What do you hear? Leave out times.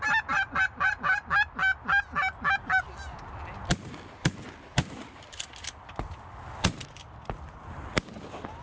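Goose call blown by a hunter.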